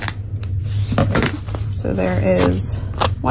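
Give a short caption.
Fiskars fabric scissors snipping through medium-to-heavy fusible interfacing: a run of short, sharp cuts at an uneven pace, with brief pauses between strokes.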